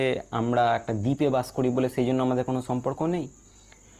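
A person talking, over a steady high-pitched hiss; the talking stops about half a second before the end.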